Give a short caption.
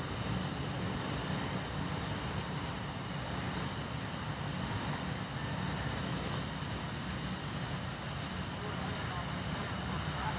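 Night chorus of crickets: a steady, high, pulsing trill.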